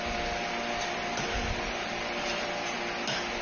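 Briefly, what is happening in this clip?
Steady mechanical hum, like a room fan.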